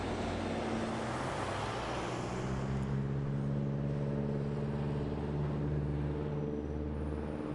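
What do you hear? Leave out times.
Diesel route buses and cars passing on a suburban road, each pass swelling and fading as tyre and engine noise.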